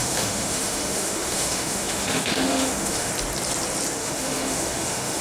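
Masala gravy with besan gattas frying in a metal kadai, stirred with a steel spoon. There is a few faint scrapes of the spoon against the pan about two and a half seconds in.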